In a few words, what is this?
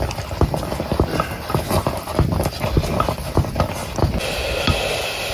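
pot stirring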